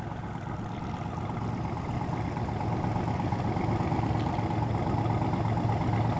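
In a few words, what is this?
car engine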